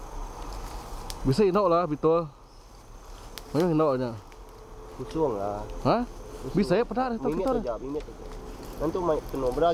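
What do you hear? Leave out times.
People's voices calling out and exclaiming in short bursts, some with a wavering, drawn-out sound, over a faint steady high insect chorus.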